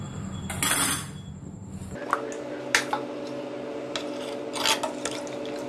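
Steady low hum under a pressure cooker on the stove, with a short burst of hiss about half a second in. Then a metal ladle stirring thin broth in the aluminium pressure-cooker pot, sloshing the liquid and clinking against the pot a few times.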